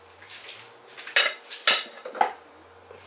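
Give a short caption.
Metal spatula scraping and clattering against a nonstick frying pan.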